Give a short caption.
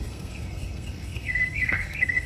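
Scattered short bird chirps and calls over a low rumble.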